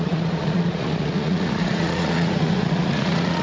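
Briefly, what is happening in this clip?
Quarter-midget race cars' small single-cylinder engines running at speed on a dirt oval, a steady engine drone with the pitch sweeping up and down a couple of times as they lap.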